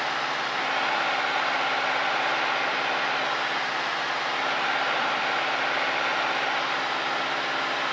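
Cessna 172's piston engine and propeller droning steadily as heard inside the cabin, with a constant rush of air noise over it.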